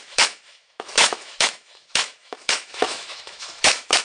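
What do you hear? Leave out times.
Pistol shots during a practical shooting stage: a long string of sharp reports, mostly fired in quick pairs, with short pauses between groups as the shooter moves from target to target.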